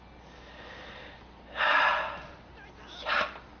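A person's sharp gasp about halfway through, followed a little over a second later by a shorter breath.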